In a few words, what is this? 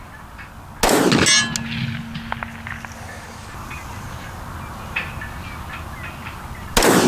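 pistol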